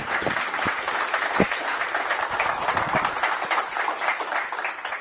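A group of people applauding, with dense clapping that dies away right at the end.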